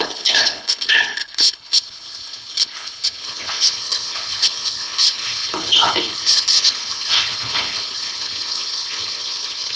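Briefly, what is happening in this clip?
Spoon stirring and scraping sliced onion, shallots, garlic and ginger frying in oil in a stainless steel pot: quick repeated scrapes over a sizzle.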